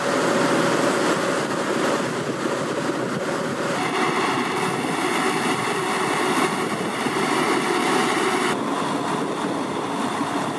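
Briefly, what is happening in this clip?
Heavy rocket-launcher trucks' engines running steadily, a continuous mechanical drone with faint steady whining tones. The sound changes abruptly several times.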